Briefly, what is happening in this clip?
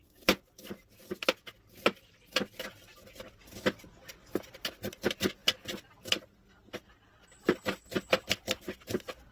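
A knife chopping a red onion directly on a countertop.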